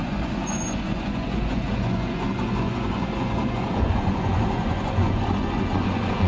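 Car engine running steadily with a low rumble, getting a little louder near the end.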